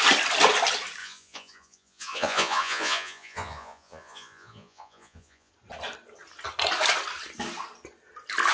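Shallow water in a tiled shower tray splashing as a puma paws and swipes at small crucian carp swimming in it. It comes in four splashy spells of one to two seconds each, with short quiet gaps between them.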